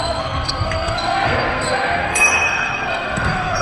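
Basketball being dribbled on a hardwood gym floor, with sneakers shuffling and one short high squeak about two and a half seconds in, all echoing in the large gym.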